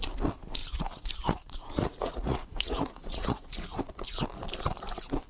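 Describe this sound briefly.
Ice coated in matcha powder being bitten and chewed right at a clip-on microphone: a dense, irregular run of crisp crunches.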